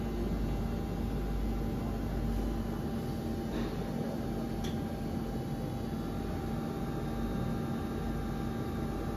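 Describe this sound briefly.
Cincinnati CFV-1300 vertical machining centre standing powered up and idle, its spindle not cutting: a steady machine hum with a constant low tone.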